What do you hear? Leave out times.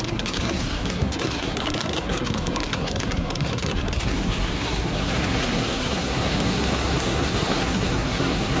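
Heavy rain drumming on a moving car's roof and windscreen, heard from inside the car, with steady road and engine noise underneath.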